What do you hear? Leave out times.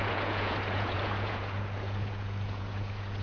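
Rushing stream water, an even rush that slowly fades away, over a faint steady low hum.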